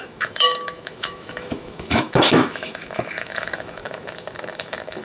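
Hot-glue-gun and terracotta-pot handling noise: small clicks and rustles, a brief squeak just under a second in, and two sharp knocks a little after two seconds in.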